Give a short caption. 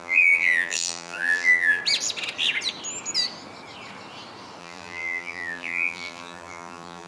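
Male Eurasian blackbird singing.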